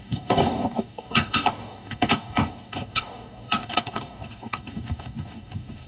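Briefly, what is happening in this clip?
Flathead screwdriver working the screws of a garbage disposal's metal discharge flange.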